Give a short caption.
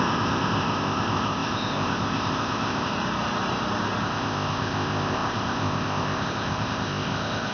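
Pressure-washing rig's engine running at a steady speed, a continuous drone.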